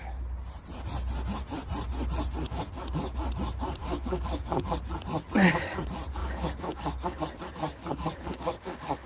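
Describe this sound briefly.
Small hand saw cutting through a dead conifer log in quick, even back-and-forth strokes, the teeth rasping through the wood.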